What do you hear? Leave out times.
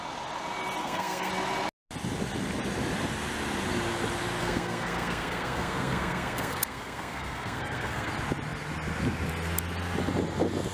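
Fire trucks' diesel engines pulling past in city traffic, the low engine note swelling and fading as each truck goes by, with no sirens.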